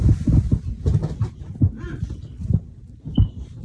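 Handling noise from the phone that is recording: rustling and irregular light knocks as it is moved and turned, with one sharper knock about three and a half seconds in.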